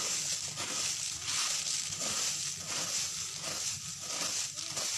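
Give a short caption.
Piled hailstones crunching and scraping as a hand digs and stirs through them.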